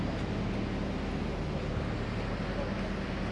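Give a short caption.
Docked high-speed Condor ferry's machinery running, a steady low hum.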